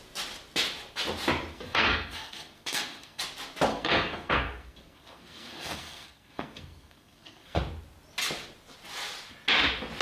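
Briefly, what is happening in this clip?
Wooden boards knocking and clattering against each other as a stack of slats leaning against a wall is handled and sorted by hand: a long irregular string of sharp wooden knocks.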